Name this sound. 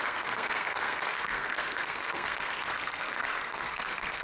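audience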